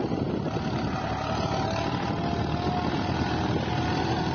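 Massey Ferguson tractor's diesel engine working hard under a heavy trolley load, enough to lift its front wheels, running steadily with a whine that comes in about a second in.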